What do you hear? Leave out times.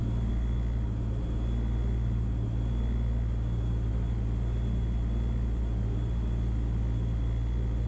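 Rotax 4-TEC 250 four-stroke jet boat engine running steadily, with a thin high whine over the low engine note.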